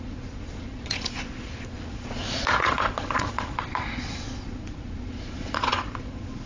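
Scattered light clicks and taps of small hard objects over a low steady hum: a few about half a second in, a quick run of about ten about two and a half seconds in, and short clusters about five and a half seconds in and near the end.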